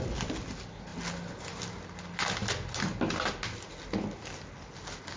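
Plastic cling film crinkling and crackling as it is stretched and pressed down over a glass bowl, with a cluster of sharp crackles about halfway through.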